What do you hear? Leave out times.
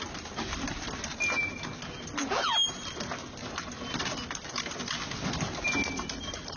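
Wild parrots at a hand-held feeding bowl.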